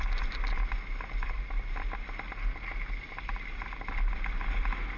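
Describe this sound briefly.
Wind buffeting the microphone of a helmet- or bike-mounted action camera on a fast mountain-bike descent, a steady rumble and hiss that swells and eases with speed. Short clicks and rattles from the bike going over the dirt trail run through it.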